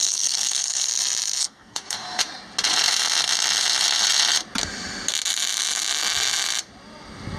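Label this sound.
arc welder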